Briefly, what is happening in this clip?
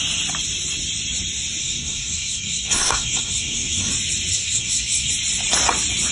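A steady high hiss.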